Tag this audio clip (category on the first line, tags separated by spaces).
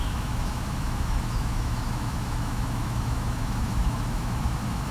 Soundscapes > Nature
soundscape nature alice-holt-forest field-recording natural-soundscape meadow raspberry-pi phenological-recording